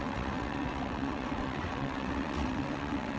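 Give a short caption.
Seagrave fire engine's diesel running steadily.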